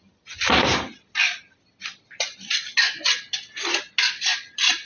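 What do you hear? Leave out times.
Stone pieces and masonry tools knocking and clicking against each other in a quick, uneven run of sharp taps, with a few dull thumps among them.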